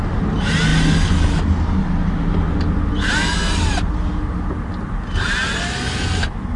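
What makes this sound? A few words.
power drill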